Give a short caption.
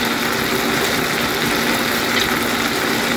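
Lemon garlic butter sauce bubbling and sizzling steadily in a skillet around a pan-seared halibut steak, with faint scattered pops over a steady low hum.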